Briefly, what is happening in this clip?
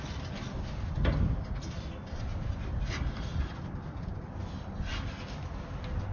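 Irregular clicks, scrapes and rattles of metal gas-grill parts being handled as a burner is worked loose.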